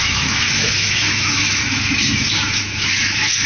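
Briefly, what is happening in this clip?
Steady running or splashing water, like a tap, over a steady low hum.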